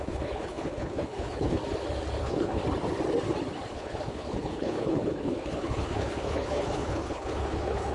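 Motor yacht under way: a steady engine rumble mixed with water rushing past the hull and wind on the microphone.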